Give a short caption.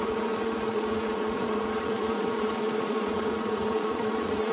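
Film projector running steadily: a constant mechanical whir with a steady hum.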